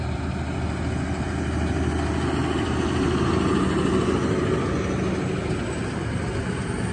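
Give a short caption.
Tractor diesel engines running as a convoy of tractors drives past close by.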